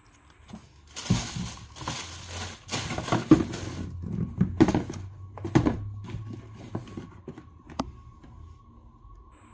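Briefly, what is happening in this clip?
Hands handling sneakers and their cardboard shoebox: tissue paper rustles and a string of soft knocks as the box is closed and the shoes are set down on its lid.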